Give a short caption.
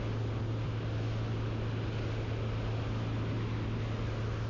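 Motorboat underway at speed: its engine gives a steady low drone under the rush of spray off the hull and wind buffeting the microphone.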